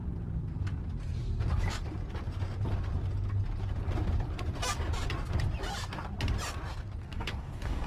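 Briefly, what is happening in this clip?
Motorhome engine and road noise inside the cab.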